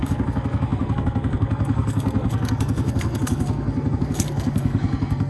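A small engine running steadily with a fast, even putter, and scattered light clicks and clatter over it.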